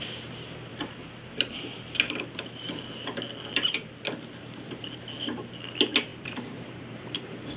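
Metal hand tool clicking and scraping on the La Marzocco GS3 espresso machine's brew group as its central brew-shaft fitting is worked loose, in irregular sharp clicks and ticks, the loudest around the middle.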